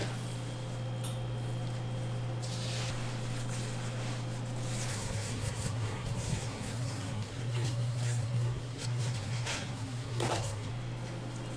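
Gloved hands tearing and pinching off pieces of soft bread dough, with squishy rubbing and a few short tearing sounds, about two and a half seconds in and again near the end. A steady low hum runs underneath.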